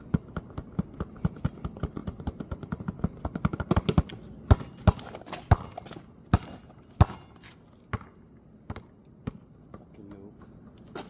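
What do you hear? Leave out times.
A basketball dribbled hard and fast on rough outdoor pavement.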